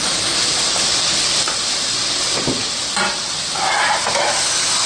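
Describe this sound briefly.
Dried pollack frying in oil in a nonstick frying pan, with a steady sizzle. A spoon clicks and scrapes against the pan now and then as red seasoning paste is spread over the fish.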